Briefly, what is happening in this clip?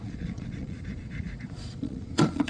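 Oil pastel stick rubbing across paper in faint, repeated short strokes.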